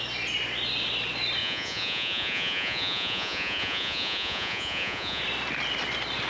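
Forest ambience: a dense, continuous chorus of high-pitched calls that repeat and step downward in pitch, over a faint steady low hum.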